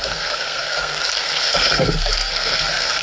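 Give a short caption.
River water rushing and rippling around a kayak, with occasional splashes and knocks.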